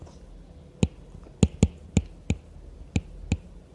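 Stylus tapping on a tablet screen while handwriting, a series of about eight sharp, unevenly spaced clicks.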